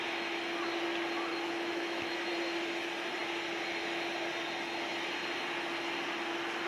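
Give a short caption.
Jet airliner engines running at a distance, a steady hiss with a steady hum in it, unchanging throughout.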